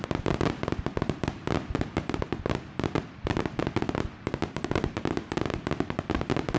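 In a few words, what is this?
fireworks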